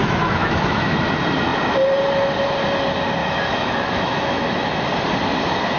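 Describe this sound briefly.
Rebuilt Bulleid light Pacific steam locomotive, 34046 Braunton, working hard as it approaches and passes at speed with its coaches.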